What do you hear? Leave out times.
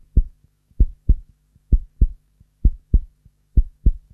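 Heartbeat sound.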